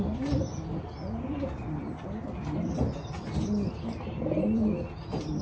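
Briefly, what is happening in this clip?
Racing pigeons cooing in the loft.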